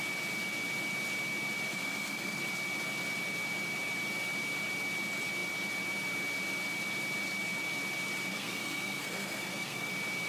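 Steady machine hum and hiss with a constant high-pitched whine, unchanging throughout.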